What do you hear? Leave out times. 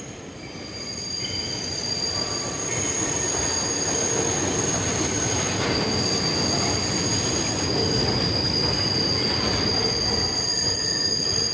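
An IRT subway train passes along the elevated White Plains Road Line structure, its steel wheels squealing on the rails.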